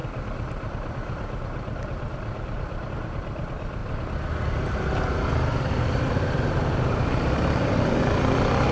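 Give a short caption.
The parallel-twin engine of a Kawasaki Versys 650 idles.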